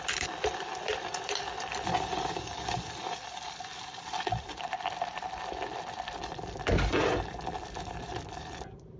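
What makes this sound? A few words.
cooking pan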